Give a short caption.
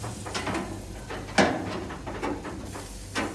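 Metal tongs clinking and scraping against a rotisserie spit and oven tray as a roasted rabbit is lifted off the spit.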